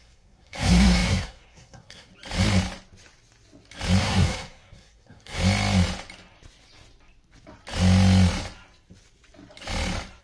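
JACK industrial lockstitch sewing machine stitching in six short runs, each about half a second to a second long, stopping between runs while the fabric is guided.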